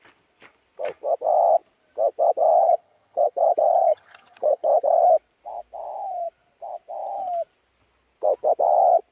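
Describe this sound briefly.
Spotted dove cooing.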